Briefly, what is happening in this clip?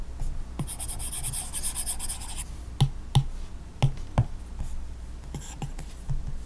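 Apple Pencil tip scratching across an iPad Pro screen covered with a paper-texture film, in short brush strokes with two longer stretches of scratching after the midpoint, broken by light taps of the nib on the glass.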